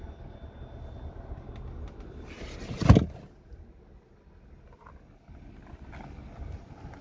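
A single loud thump about three seconds in, led in by a brief rushing noise, over a low rumble of handling and wind noise on the microphone.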